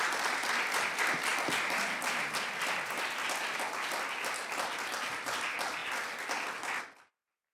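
Audience applauding, many overlapping claps that cut off suddenly near the end.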